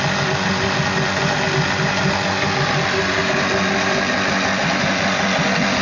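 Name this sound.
outboard motor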